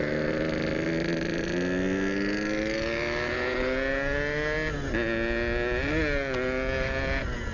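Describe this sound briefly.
Yamaha RX-King's two-stroke single-cylinder engine, heard from the saddle while riding.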